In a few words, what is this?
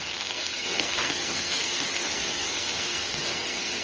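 sizzling meat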